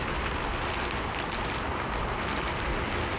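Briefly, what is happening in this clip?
Rain falling on a rooftop: a steady, quiet hiss with many small, sharp drop ticks scattered through it.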